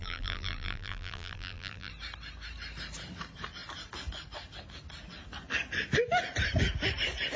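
A person laughing in quick repeated bursts, louder again near the end.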